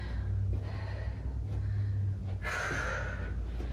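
A woman breathing hard and fast during exercise, heavy exhales about once a second, with a louder gasping breath about three seconds in. A steady low hum runs underneath.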